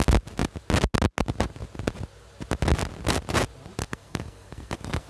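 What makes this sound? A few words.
crackling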